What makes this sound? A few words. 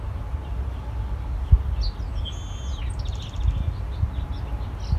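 birds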